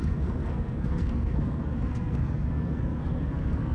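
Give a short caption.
Rolls-Royce Silver Spirit on the move: a steady low rumble of engine and road noise.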